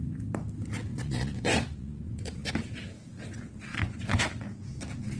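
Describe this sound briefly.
Kittens' claws scratching and scrabbling on the nylon fabric walls and floor of a playpen: irregular short scrapes and rustles.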